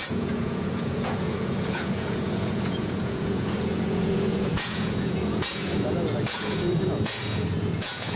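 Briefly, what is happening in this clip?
Workshop noise over a steady background hum.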